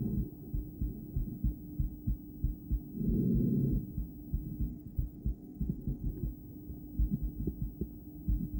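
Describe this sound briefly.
A woman's heartbeat heard through a stethoscope on the chest: a regular run of low, dull lub-dub thumps.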